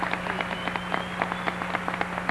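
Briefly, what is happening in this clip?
Audience applauding: a dense, irregular patter of hand claps, with a steady low electrical hum underneath.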